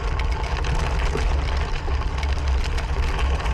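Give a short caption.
Wind buffeting the microphone over the rattling and knocking of a cyclocross bike ridden over rough ground.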